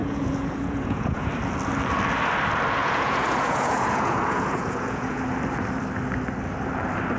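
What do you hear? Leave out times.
Union Pacific diesel locomotive hauling a loaded coal train as it draws near, its engine a steady low hum under the rumble of the train.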